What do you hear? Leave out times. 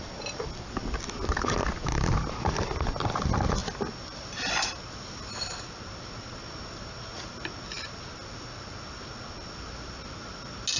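Kitchen knife and ceramic plate clicking, knocking and scraping while a cake is cut into slices.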